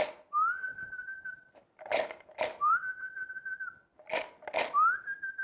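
A man whistling three times. Each time one or two short sharp noises come first, then a note that slides up briefly and holds steady for about a second.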